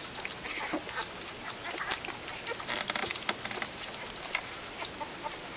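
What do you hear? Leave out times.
Cardigan Welsh Corgi puppies, 16 days old, eating together from one round bowl. Many small wet clicks of lapping and smacking.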